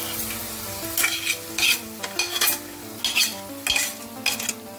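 Metal spoon stirring a wet saag and dal mixture in a hot metal kadhai, scraping and clinking against the pan about twice a second, over a light sizzle from the pan.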